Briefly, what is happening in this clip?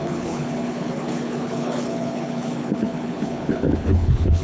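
Steady mechanical hum of room machinery, with a low drone holding two steady tones.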